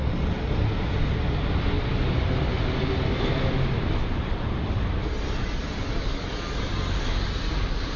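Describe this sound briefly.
City street ambience: a steady wash of traffic noise, heaviest in the low end.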